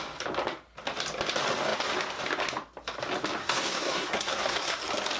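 Brown paper takeout bag being crinkled and torn open, a dense, loud crackling rustle of stiff paper with two brief pauses about a half and two and a half seconds in.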